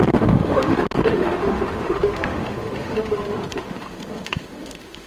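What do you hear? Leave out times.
Underwater noise picked up by a camera below the surface.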